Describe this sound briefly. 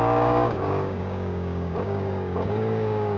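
Yamaha MT-07's parallel-twin engine through a Danmoto aftermarket exhaust, heard onboard while riding.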